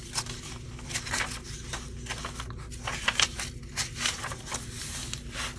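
Paper rustling and crinkling as a handmade, freshly bound junk journal is handled, with a string of irregular short scrapes and taps from the pages, over a steady low hum.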